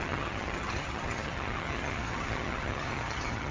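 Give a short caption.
Busy city street ambience.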